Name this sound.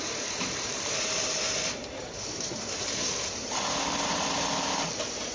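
sewing machine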